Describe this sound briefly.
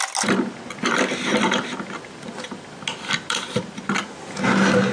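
Hands handling a cast metal microscope stand: parts screwed and knocked together give clicks and scrapes.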